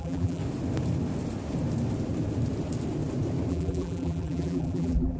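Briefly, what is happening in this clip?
Thunder rumbling continuously over steady rain.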